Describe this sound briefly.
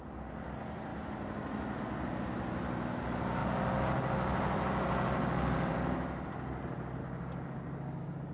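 Heavy vehicle engine running.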